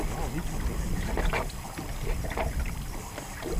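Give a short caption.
Wind rumbling on the camera microphone in an open fishing boat, with scattered knocks and splashes as a hooked muskie is fought at the side of the boat.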